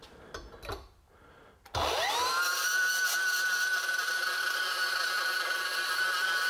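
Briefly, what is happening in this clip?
A few light clunks.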